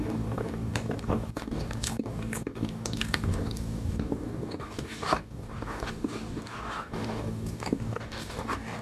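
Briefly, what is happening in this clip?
Close-miked eating of soft tiramisu cake: wet lip smacks and chewing, with a wooden spoon scraping and knocking in a plastic container. A steady low hum runs underneath.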